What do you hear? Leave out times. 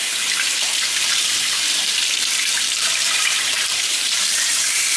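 Kitchen tap running steadily, water splashing over a cut torpedo scad held by hand under the stream and into a stainless steel sink.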